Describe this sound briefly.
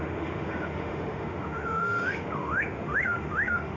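A songbird singing.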